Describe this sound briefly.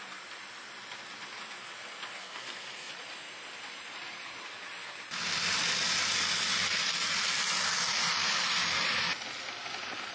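HO-scale model tram running on its track: a steady rolling hiss of the motor and wheels.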